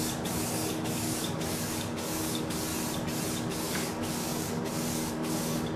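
Aerosol spray paint can hissing as a metal firewall sheet is painted, in short repeated bursts a little under two a second.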